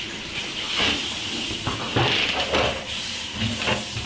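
Steady hiss of running tap water, with a few sharp knocks and clatters, cutting off abruptly just before the end.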